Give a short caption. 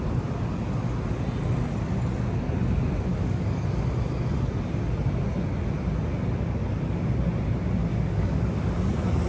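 City road traffic: a steady wash of passing cars.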